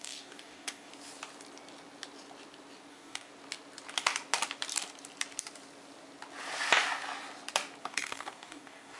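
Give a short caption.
Paper pages of a pop-up book being handled and turned.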